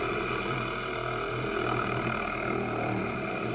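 A large, heavy wooden spinning top, about 4.5 pounds, spinning on its point in a shallow wooden dish, giving a steady low hum.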